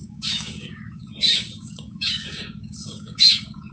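A bird calling over and over, one short call about every second, with a faint, thin, steady high-pitched tone behind it.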